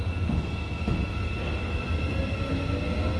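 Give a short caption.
Korail electric multiple-unit train on Seoul Subway Line 1 pulling away from the platform.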